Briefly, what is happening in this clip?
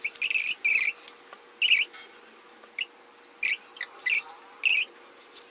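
Scissors snipping paper: about a dozen short, sharp snips at irregular spacing, some in quick runs of two or three.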